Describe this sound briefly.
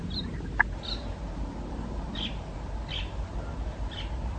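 Backyard birds calling: scattered short calls.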